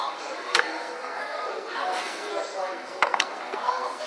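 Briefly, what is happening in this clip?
Background chatter of a busy restaurant dining room.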